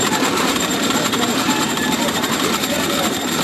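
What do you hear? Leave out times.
Cotton candy machine running, its motor and spinning head making a steady whir while floss is spun out into the bowl.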